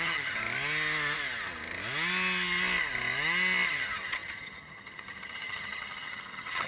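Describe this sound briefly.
Chainsaw engine revved in a series of short throttle blips.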